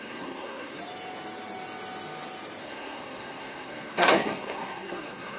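Electric reach truck's motor whining as it spins up in the first second and then holds steady, with a loud short clatter about four seconds in followed by a falling whine.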